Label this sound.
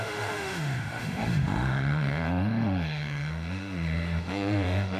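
dirt bike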